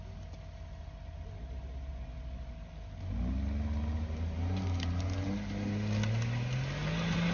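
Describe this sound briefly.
Off-road vehicle engine running at low revs.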